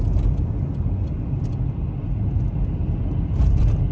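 Steady low rumble of a road vehicle on the move, with a few short knocks a little before the end.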